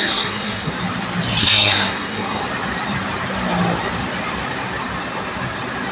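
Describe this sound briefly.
Steady road and engine noise heard from inside a moving vehicle on an expressway.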